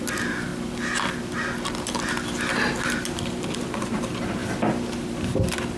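Light clicks and taps of a Syma X5C quadcopter's plastic motor arm and wires being handled, with one low thump near the end. Underneath are a steady low hum and a faint mid-pitched sound repeating about twice a second.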